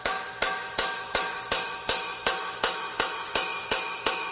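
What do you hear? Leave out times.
Hand hammer striking metal: a few scattered knocks.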